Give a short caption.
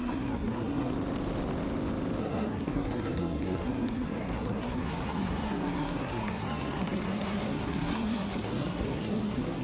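Briggs & Stratton LO206 single-cylinder four-stroke kart engine running at race pace, heard onboard over a steady rush of wind. Its pitch drops and climbs again several times as the kart slows for turns and accelerates out.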